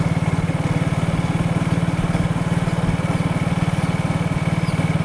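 A small engine idling steadily with a fast, even pulse and a faint high whine.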